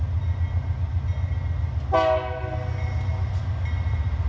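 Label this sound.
freight train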